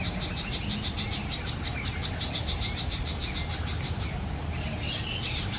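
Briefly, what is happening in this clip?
Forest ambience: a steady, fast-pulsing insect trill, dropping out briefly a few times, with short falling bird chirps over it now and then and a low rumble underneath.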